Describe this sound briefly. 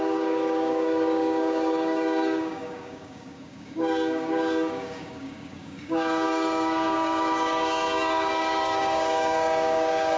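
Diesel freight locomotive's multi-note air horn sounding the grade-crossing signal: long, long, short, long.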